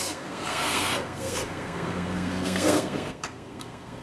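A person blowing on a forkful of hot instant noodles and slurping them in: several breathy, hissing gusts, the longest about a second in, then a few small mouth clicks near the end while chewing.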